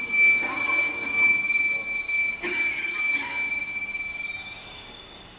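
A small puja bell rings with a clear high tone that fades away over about five seconds, over low murmured chanting.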